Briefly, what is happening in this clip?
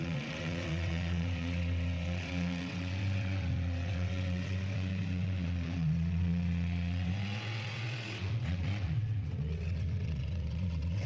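Monster truck engine running loud and steady.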